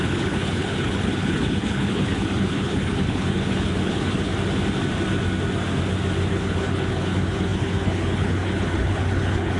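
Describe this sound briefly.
John Deere X9 1100 combine harvester working at full load in canola: a steady diesel-engine drone mixed with the rush of its threshing machinery, growing gradually louder.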